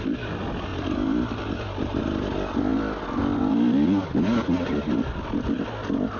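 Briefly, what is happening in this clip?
Enduro dirt bike engine revving up and falling back over and over as the rider works the throttle over rough dirt terrain, heard close up from the rider's camera.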